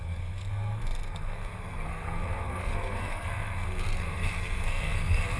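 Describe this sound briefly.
Car pulling away from a traffic light and speeding up, picked up by a camera on the hood.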